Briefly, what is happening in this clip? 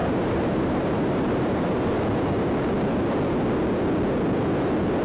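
Helicopter in flight heard from on board: steady, loud engine and rotor noise with no let-up, filling the camcorder's sound track.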